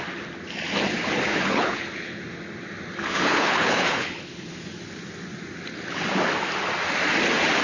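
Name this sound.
ocean waves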